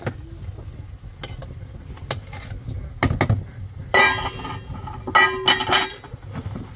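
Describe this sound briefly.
A metal spoon stirring chopped tomatoes in a frying pan over a wood fire, with scattered taps and scrapes on the pan.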